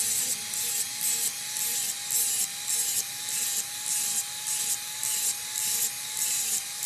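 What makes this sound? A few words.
hand tool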